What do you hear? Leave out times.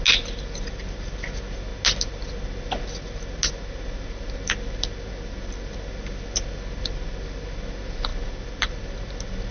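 Laser-cut plywood model parts being pressed out of their sheet and handled.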